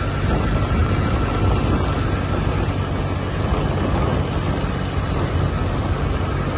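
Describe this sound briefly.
A vehicle's engine running steadily while driving along a road, with wind buffeting the microphone.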